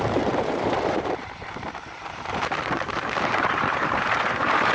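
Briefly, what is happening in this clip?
Wind buffeting the microphone over the running noise of a moving vehicle on the road.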